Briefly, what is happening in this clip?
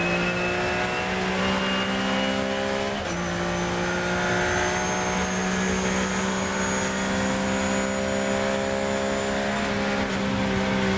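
Porsche 997 GT3 Cup's flat-six engine running hard at high revs, heard from inside the race car's cockpit. Its pitch steps up and down several times with gear changes, and a thin high whine rides over it.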